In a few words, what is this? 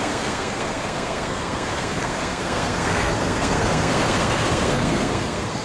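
river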